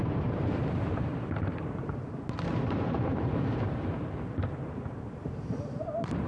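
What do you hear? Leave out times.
Aerial fireworks display.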